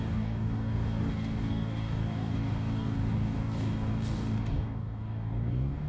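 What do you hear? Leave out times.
Small outboard motor running steadily as it pushes an inflatable dinghy.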